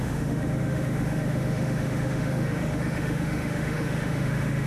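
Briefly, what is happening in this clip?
Massey Ferguson 1525 compact tractor's diesel engine running steadily at low revs as the tractor moves off.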